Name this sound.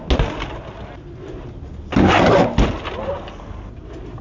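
impact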